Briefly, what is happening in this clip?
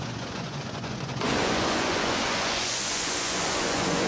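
Nitro-burning front-engine dragsters running in the lanes with a steady, loud engine note.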